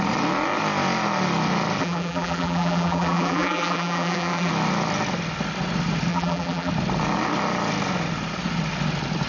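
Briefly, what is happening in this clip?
Harley-Davidson XR1200's 1200 cc V-twin running through a D&D aftermarket exhaust.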